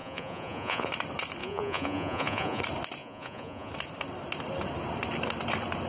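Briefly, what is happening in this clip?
Large bonfire of branches burning, the wood crackling with many irregular sharp pops.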